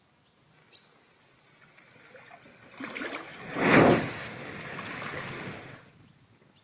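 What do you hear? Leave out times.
A large mass of match heads catching fire.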